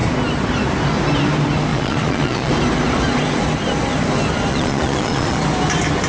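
Southern Class 377 Electrostar electric multiple unit moving past along the platform: a steady low electric traction hum over the rumble of its wheels on the track.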